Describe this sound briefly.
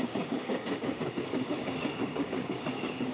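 Container flatcars of a long freight train rolling past, their wheels clacking over the rail joints in a steady pulsing rhythm.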